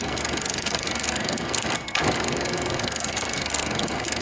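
A fast, even mechanical clatter of small ticks, with a brief break about two seconds in.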